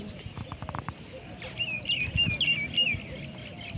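A bird calling in a quick run of short, warbling high notes for about a second and a half, starting a little under two seconds in.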